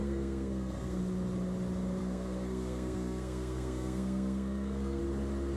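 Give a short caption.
Outboard motor of a jet boat running under way.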